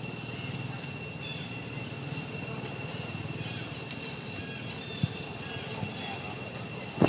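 Steady high-pitched drone of insects with a low background rumble. A sharp knock comes about six and a half seconds in, followed by a louder stretch of noise.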